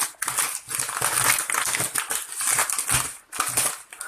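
Plastic-wrapped pasta packets crinkling as they are handled and pushed upright into a plastic basket, a busy run of crackly rustles that thins out near the end.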